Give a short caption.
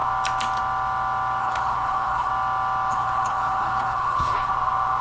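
Minimodem audio frequency-shift-keying data signal at 400 baud, sent by a Raspberry Pi 4 and looped through an A/V system: a continuous buzzy stream of modem tones whose pattern shifts slightly as the data changes.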